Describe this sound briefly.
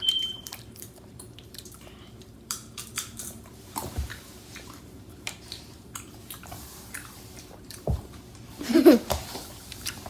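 A child chewing orange segments: a run of small wet clicks and smacks from his mouth.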